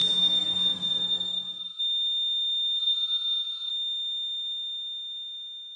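A heart monitor's continuous flatline tone: one steady high pitch, the sign of no heartbeat. The room noise behind it cuts off about one and a half seconds in, and the tone fades away toward the end.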